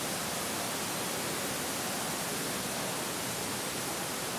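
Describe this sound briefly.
Steady rush of water in a spa pool: stainless-steel cascade spouts pouring into the pool and jets churning the water.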